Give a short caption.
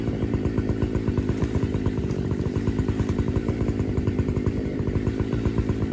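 Two-stroke chainsaw running at a steady idle.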